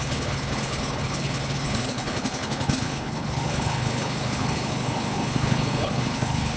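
1989 Wheel Horse 520-H garden tractor engine idling steadily. A brief pulsing, uneven patch comes at about two seconds in, and the engine note settles at a slightly different pitch after it.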